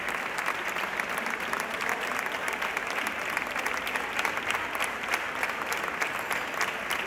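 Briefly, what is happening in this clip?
Audience applauding steadily: dense clapping that holds at an even level throughout.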